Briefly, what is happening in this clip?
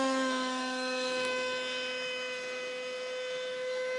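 Electric motor and propeller of an RCPowers F-18 v3 foam RC jet whining in flight.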